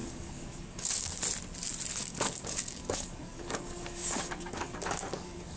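Packaging being handled: the plastic wrap of table tennis rubber sheets and a cardboard blade box crinkle and rustle as they are moved, picked up and the box lid lifted off. The sound comes in several short bursts with a few light knocks.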